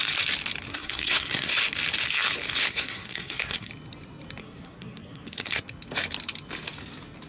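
Crinkly foil wrapper of a trading card pack being torn open and crumpled by hand, dense crackling for about four seconds, then fainter with a few scattered clicks.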